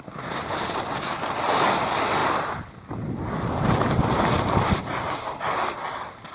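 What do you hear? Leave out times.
Skis scraping and hissing over packed snow with wind rushing over the microphone, the rush swelling and fading with each turn.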